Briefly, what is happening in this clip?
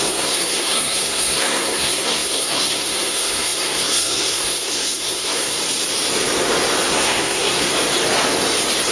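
6-ton hydraulic die-forging hammer striking a hot crankshaft blank.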